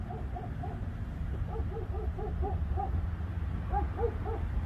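A police dog shut inside a patrol SUV barking in quick runs of short barks, about three a second, muffled by the vehicle's body.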